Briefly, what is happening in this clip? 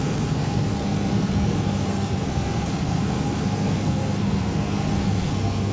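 Inside a 2012 Gillig Low Floor 40-foot transit bus under way: a steady low engine drone over road noise.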